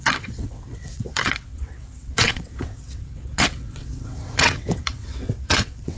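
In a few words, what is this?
hoe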